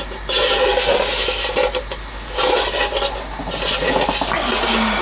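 Handling of a bread maker and its removable baking pan and parts: light rubbing and scraping, with two small knocks about one and a half and two and a half seconds in.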